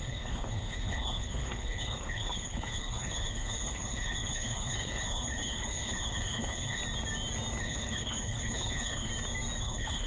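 Insect chorus: a steady high trill under many short chirps repeated several times a second.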